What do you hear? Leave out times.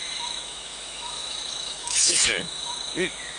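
Steady high chirring of insects.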